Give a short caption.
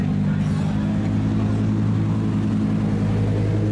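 Lamborghini Huracán Performante's naturally aspirated V10 running at low revs as the car rolls past at walking pace.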